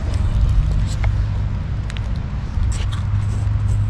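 Dry leaf litter crackling in scattered sharp crunches as a hand-held or body-worn camera moves over the forest floor, over a steady low rumble of handling and wind noise on the microphone.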